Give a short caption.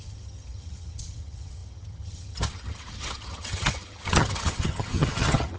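Footsteps crunching through dry leaf litter on a forest trail.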